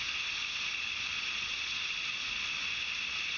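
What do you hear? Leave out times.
Steady, unchanging noise of a light aircraft in flight, picked up by a camera on its wing: engine and propeller drone mixed with rushing airflow, heavy in the upper range.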